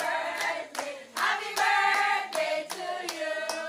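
A group of women singing together while clapping along in a steady rhythm, about two to three claps a second.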